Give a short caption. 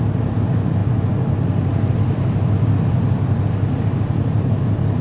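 Steady low drone of the ferry Aogashima Maru's engines, heard on deck while under way, with a rush of wind and sea over it.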